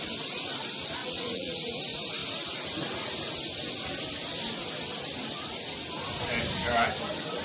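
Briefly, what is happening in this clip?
Several rattlesnakes rattling their tails together: a steady, high, dry buzz that runs on without letting up.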